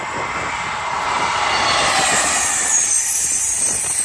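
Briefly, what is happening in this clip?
High-speed train passing at speed.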